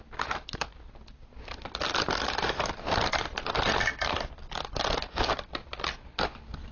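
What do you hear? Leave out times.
Foil potato-chip packets crinkling as they are handled and shaken out, with chips pouring onto a plate.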